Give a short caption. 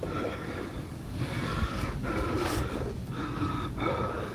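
A person breathing heavily close to a phone microphone, breath after breath, over a steady low rumble.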